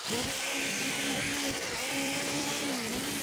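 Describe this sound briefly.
A propane torch burning steadily.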